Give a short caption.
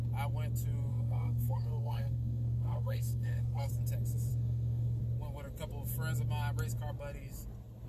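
A man talking inside the cabin of a moving pickup truck, over a steady low drone of engine and road noise.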